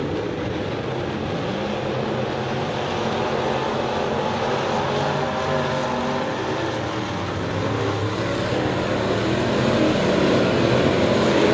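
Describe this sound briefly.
A pack of dirt modified race cars with crate V8 engines running laps on a dirt oval.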